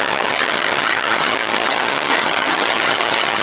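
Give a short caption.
A CSX freight train passing.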